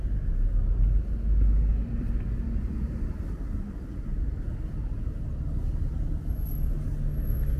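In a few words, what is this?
vehicle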